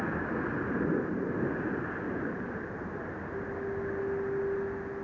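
Wind rushing and buffeting the microphone over the water. About three and a half seconds in, a steady single-pitched tone joins and holds for about two seconds.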